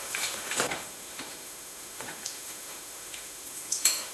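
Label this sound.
frying food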